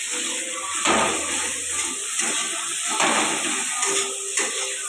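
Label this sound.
spatula in pan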